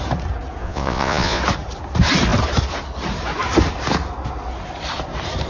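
Fabric rustling and a few soft thumps as stuff-sacked sleeping bags and bedding are handled on a car-boot mattress; the rustle is strongest in the middle, with the loudest thump about two seconds in.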